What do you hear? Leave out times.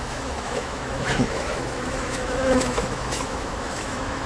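Honeybees buzzing around an open hive, a steady hum of many bees, with a couple of faint knocks.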